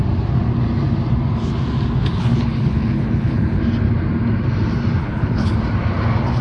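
Cabin sound of a BMW E46 316i's 1.9-litre four-cylinder engine pulling the car along a city road, with tyre and road noise. A steady low drone with a few faint clicks now and then.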